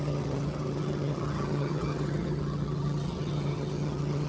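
A vehicle engine running steadily close by, over a low, uneven rumble.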